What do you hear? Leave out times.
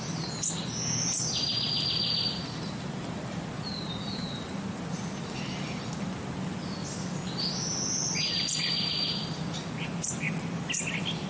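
Birdsong: sharp high chirps and short buzzy trills.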